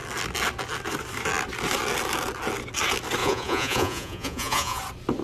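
Styrofoam takeout clamshell being handled, unlatched and opened by hand: foam scraping and rubbing with scattered sharp clicks, the loudest a little over three and a half seconds in.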